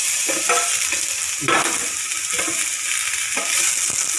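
Round slices of bitter gourd sizzling as they fry in hot oil in a pan, a steady hiss, with a few sharp clinks of a metal spoon and steel plate; the loudest comes about one and a half seconds in.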